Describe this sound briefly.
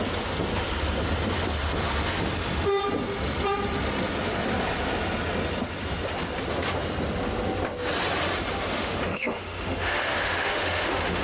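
Steady rumbling hiss of locomotives standing at a railway depot, broken by brief dropouts several times.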